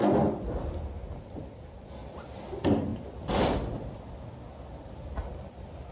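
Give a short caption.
Three heavy bangs of wooden panels, like a cupboard or door slamming, each ringing briefly in a bare room.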